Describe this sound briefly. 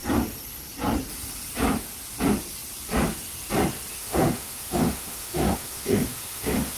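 Steam locomotive 46100 "Royal Scot", a three-cylinder LMS Royal Scot class 4-6-0, pulling away from a stand.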